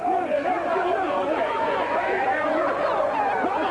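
Several men talking and shouting over one another at once, a continuous jumble of excited voices at a victory celebration.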